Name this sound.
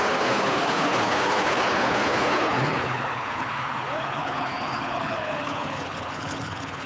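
monster truck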